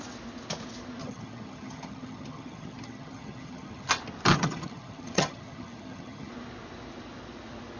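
Steady hum of kitchen equipment, with a few sharp knocks and clacks between about three and a half and five and a half seconds in, the middle one loudest, as utensils are handled on the cutting board.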